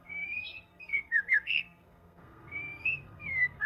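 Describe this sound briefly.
White-rumped shama singing: a long run of short, clear whistled phrases, many built of quick rising notes, with brief pauses between phrases.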